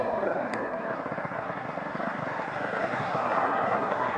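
Small scooter engine idling steadily with a fast, even putter while the scooter stands still.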